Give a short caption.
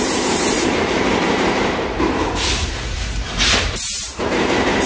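Paint sprayer gun spraying paint in several short hissing bursts as the trigger is pulled and released, with a lower steady noise continuing between bursts.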